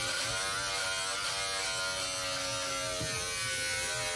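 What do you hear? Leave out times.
Braun 6-in-1 electric shaver running steadily while cutting hair, a continuous buzz whose pitch wavers now and then.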